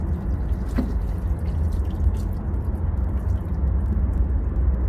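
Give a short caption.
Water pouring steadily from a plastic watering can's spout onto potting soil in a planter, with a few light ticks. A steady low rumble of city traffic runs underneath.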